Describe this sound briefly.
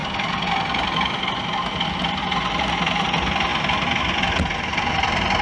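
OO gauge model diesel locomotive's DCC sound decoder playing a diesel engine through the model's small speaker, mixed with the train's wheels running on the track, growing louder as the train approaches and passes.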